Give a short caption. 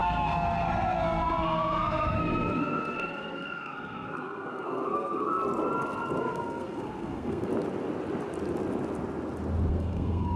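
Fire engine sirens wailing, several siren tones rising and falling over each other, with the truck's engine rumbling underneath.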